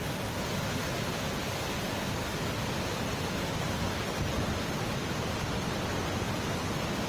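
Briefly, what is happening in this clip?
Waterfall in full flood: a steady, heavy rush of muddy floodwater pouring over the falls.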